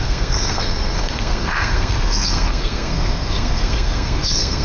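Short high bird calls about every two seconds over a steady high-pitched insect drone from the scrub forest.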